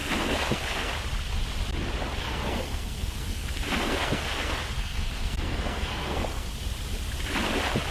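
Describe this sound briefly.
Wind buffeting the microphone with a steady low rumble, over the wash of small waves on a pebble shore.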